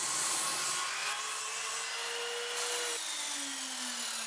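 ROK 1200W 210mm bench mitre saw, fitted with a 24-tooth tungsten carbide tipped blade, cutting through pine timber. The motor's tone drops and then falls slowly in pitch over the last couple of seconds.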